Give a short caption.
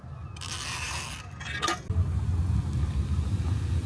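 Hot tub jets switched on.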